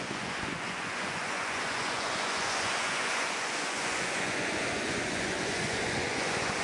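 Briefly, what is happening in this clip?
Ocean surf.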